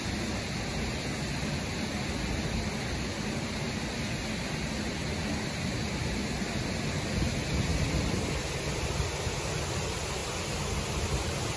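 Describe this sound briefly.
Steady rushing of water from Burney Falls pouring into its pool, and from the rapids of the creek below the falls.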